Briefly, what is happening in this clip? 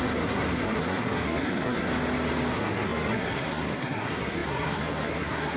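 Semi-truck diesel engine running steadily.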